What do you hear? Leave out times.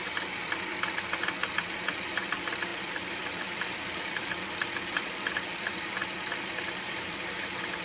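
Milling machine drilling into an aluminum block with a long twist drill: a loud, steady cutting noise with a wavering squeal.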